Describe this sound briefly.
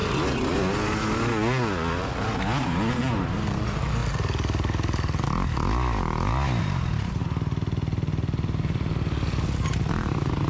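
Off-road dirt bike engines racing, revving up and down repeatedly as the bikes accelerate and back off.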